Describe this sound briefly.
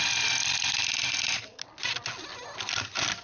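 Cordless impact driver spinning up and driving a long wood screw into pine.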